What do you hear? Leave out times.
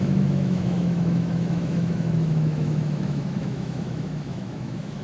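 Car engine and road noise heard from inside the cabin as the car rolls slowly.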